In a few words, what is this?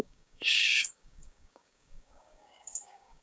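computer mouse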